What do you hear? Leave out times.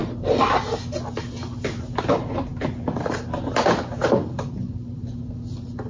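Irregular clicks, taps and rustles of a power cable and an Echo Dot smart speaker being handled and set down on a desk.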